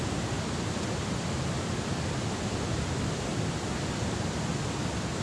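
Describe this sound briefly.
Water rushing steadily out of a dam's spillway gates: an even, unbroken rush of noise.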